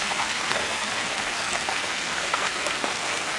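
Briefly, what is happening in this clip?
Steady rush of fountain water spilling into a shallow pool, with small scattered splashes from a dog wading through the water.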